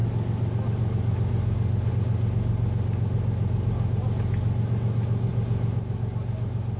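Fishing boat's engine running steadily, a continuous low drone.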